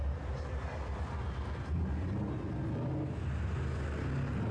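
Car engines running close by with a low, steady rumble, and the noise growing louder near the end as a pickup truck drives past.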